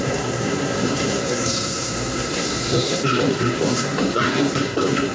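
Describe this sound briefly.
Restaurant wok burner running with a steady rushing noise while food sizzles in a carbon-steel wok.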